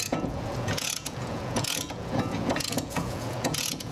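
Ratchet wrench clicking in strokes about once a second as it turns the screw of a brake caliper press, pushing the piston back into the brake caliper to make room for new pads.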